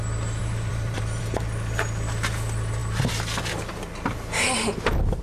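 A vehicle engine idling with a steady low hum that stops about three seconds in. Then clothing rustles and a few thumps as a person climbs into a car's driver's seat.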